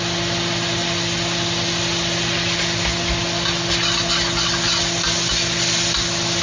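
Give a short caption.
Butter and spiced crab cooking liquid sizzling in a hot wok while a spatula stirs and scrapes the pan.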